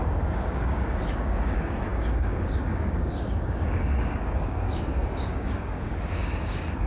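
Small birds chirping, short high calls repeated every second or so, over a low steady rumble of outdoor background noise.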